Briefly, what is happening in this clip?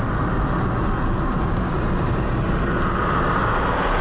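Steady road noise of a car driving at highway speed, heard from inside the cabin: tyre rumble, engine hum and wind.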